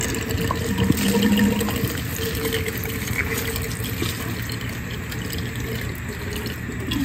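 Coolant faintly pouring and trickling out of a tipped-over radiator onto a drain grate.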